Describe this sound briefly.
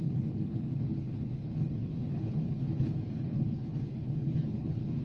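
Steady low drone inside a jet airliner's cabin in flight: engine and airflow noise heard at a window seat.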